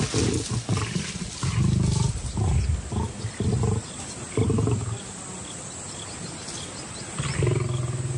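Lions growling in a run of short, low growls, with another growl about seven and a half seconds in: a squabble over a carcass as a young male pushes in on the lionesses feeding at their kill.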